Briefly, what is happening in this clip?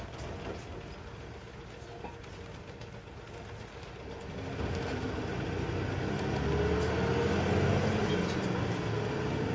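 Isuzu Erga Mio bus's inline-six diesel engine heard from inside the cabin.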